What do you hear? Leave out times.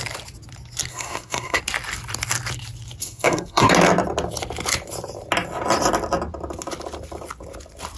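Glossy slime being handled, with sticky crackling and popping as it is pulled and stretched, and sharp clicks.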